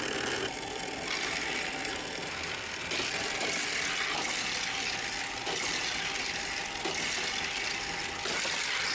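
Battery-powered motor and plastic gears of a Tomica toy highway's car lift running with a steady mechanical rattle, minicars rolling along the plastic road, with a few sharp clicks. It starts suddenly when switched on and cuts off shortly before the end.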